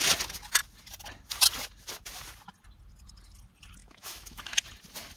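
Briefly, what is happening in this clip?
Clinks and clatter of a Trangia spirit-stove set being taken apart and set up: aluminium pans and lid knocked together, the brass burner and its cap handled, and the burner set down into the perforated windshield base.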